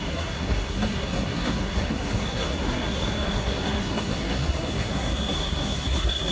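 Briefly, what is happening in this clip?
Freight train's cars, mostly covered hoppers, rolling past close by.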